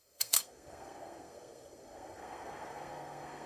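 Two sharp clicks close together about half a second in, then a steady low rumbling drone, with a low hum joining near the end: an edited-in sound bed under a title card.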